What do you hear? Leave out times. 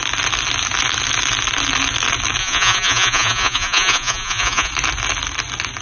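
Bread sizzling in oil in a hot ridged grill pan.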